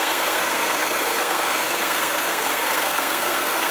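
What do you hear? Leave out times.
A vehicle engine running steadily under a constant, even hiss-like noise.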